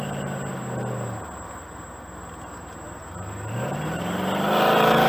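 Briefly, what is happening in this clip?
1969 Corvette C3 Stingray's V8 engine under way.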